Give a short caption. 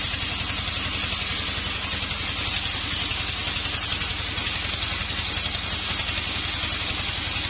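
Sawmill band saw running steadily as it cuts through a teak log: a constant machine drone with a fine, even pulse and a hiss above it.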